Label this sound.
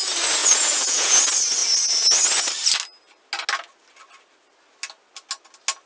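circular saw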